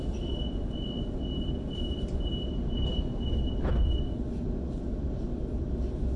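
Door-closing warning beeps on a Waratah A set train: a steady high-pitched beep repeating a couple of times a second for about four and a half seconds, with a loud thud about three and a half seconds in as the doors shut, over the train's low hum.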